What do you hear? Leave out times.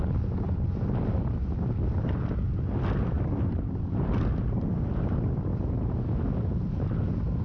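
Bote Rover inflatable microskiff running at speed: outboard motor, rushing water and spray, with heavy wind on the microphone.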